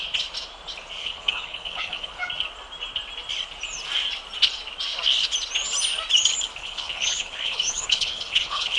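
A flock of red-winged blackbirds and European starlings calling: continuous chattering, joined about halfway through by a run of sharp, sliding whistled calls.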